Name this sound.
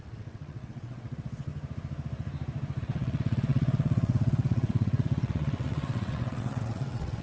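vehicle engine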